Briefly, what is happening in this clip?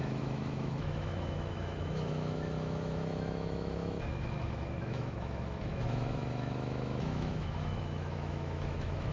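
Triumph Speed Twin 900's parallel-twin engine running under way. Its note climbs as the bike accelerates and drops back with each gear change, several times over.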